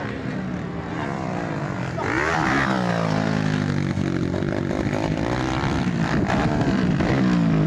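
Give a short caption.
Motocross bike engines revving up and down over and over, the pitch rising and falling in repeated sweeps.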